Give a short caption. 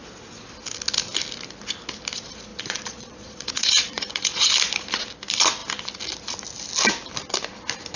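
Foil wrapper of a 1990-91 Upper Deck hockey card pack being torn open by hand: crinkling and crackling throughout.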